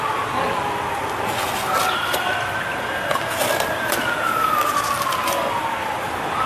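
A siren wailing faintly, slowly rising and falling in pitch about every four to five seconds, with a couple of light knocks.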